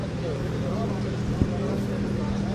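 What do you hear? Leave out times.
A car's engine idling with a steady low hum under indistinct voices of people talking nearby.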